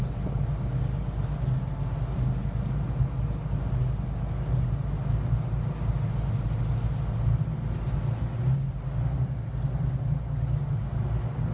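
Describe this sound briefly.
Motor yacht's engines running under way, a steady low rumble with some wind buffeting on the microphone.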